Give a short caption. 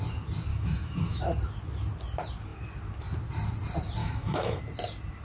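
Sharp plastic clicks and knocks as a monkey works the red screw lid off a plastic cookie jar.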